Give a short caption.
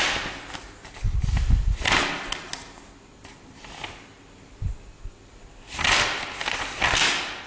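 Pages of a book being flipped and rustling in irregular short bursts with gaps between, with a few dull low thuds from handling the book.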